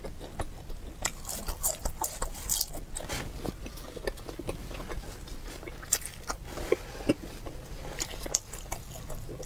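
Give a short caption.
Close-miked chewing and biting of latiao, spicy gluten snack strips, with bunches of sharp mouth clicks now and then.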